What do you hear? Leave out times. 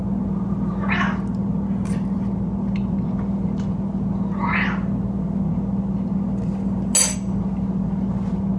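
An elderly domestic cat meowing to beg for food.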